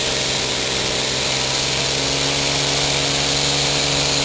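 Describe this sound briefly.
A small homemade elbow engine running fast and steadily on compressed air: a continuous even whir from its spinning pistons and flywheel over a constant hiss of exhausting air.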